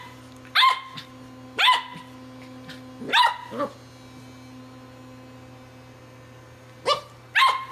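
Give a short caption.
Welsh Corgi puppy barking at a Sonicare electric toothbrush: dozens of short, sharp barks in quick runs.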